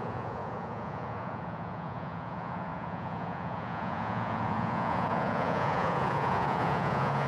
Soundscapes > Urban
Cars and trucks passing by on a wet highway. Low to moderate traffic.